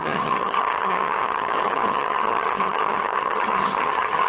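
Small moped engine running steadily at road speed, a high, buzzing drone.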